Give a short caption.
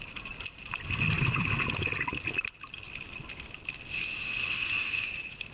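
Scuba regulator breathing heard underwater.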